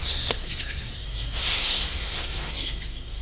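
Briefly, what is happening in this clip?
Broom sweeping a dusty street in long strokes.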